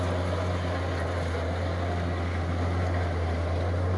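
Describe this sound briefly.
Tractor engine driving a belt-powered forage chopper that is chopping dry corn stalks. The engine runs steadily, and its pitch sags and recovers several times as bundles are fed in and load it down.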